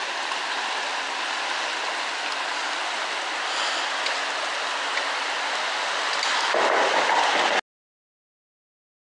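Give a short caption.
River water running over shallow riffles past bridge piers and fallen logs: a steady rushing noise.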